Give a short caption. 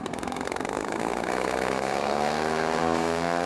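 Large-scale radio-controlled WW2 fighter models flying past.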